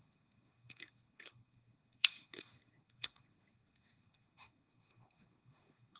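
A few scattered light clicks and taps from the chalice and paten being handled at the altar during the priest's communion, the loudest a little past two seconds in. A low steady hum runs underneath.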